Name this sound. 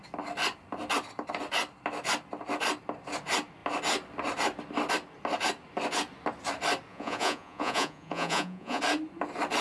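file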